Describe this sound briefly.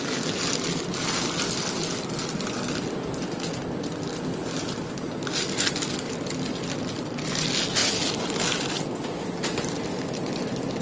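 Thin clear plastic bags crinkling and rustling in irregular bursts as they are handled and pulled off small potted orchids.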